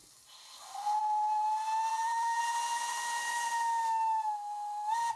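Steam whistle of an 1896 works steam locomotive, blown by pulling the whistle lever in the cab: a click, then about four seconds of one steady whistle tone over steam hiss, which wavers in pitch near the end and cuts off.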